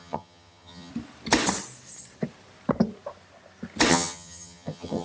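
Pneumatic brad nailer driving brads into plywood. Two shots, about one and three and a half seconds in, are each a sharp crack with a short hiss of air, and there are lighter clicks and knocks between them.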